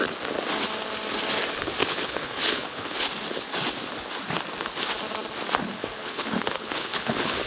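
A horse walking through tall grass and weeds: stems rustling and swishing against its legs, with soft, irregular hoof steps on the grassy ground.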